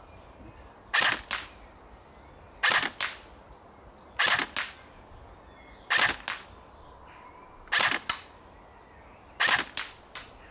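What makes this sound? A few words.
airsoft rifle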